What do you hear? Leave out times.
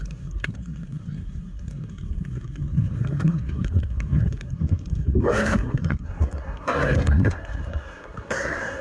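Water heard through a camera's microphone underwater: a muffled, steady low rumble with gurgling and scattered clicks.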